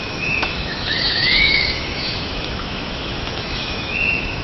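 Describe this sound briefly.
Forest birds calling.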